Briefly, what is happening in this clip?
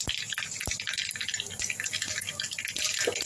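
Mustard seeds sizzling in hot oil in a kadai, starting to splutter.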